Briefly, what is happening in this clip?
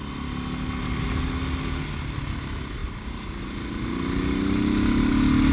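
Suzuki DR650 single-cylinder four-stroke, bored out with a 790 kit and hotter cam, riding in a high gear. The engine's note rises and swells through several throttle roll-ons, easing off between them, as the rider works the throttle to feel it pull and seat the new rings.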